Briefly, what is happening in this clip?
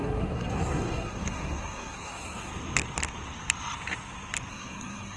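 Riding in traffic on a bicycle: steady tyre and wind rumble broken by several sharp clicks and knocks.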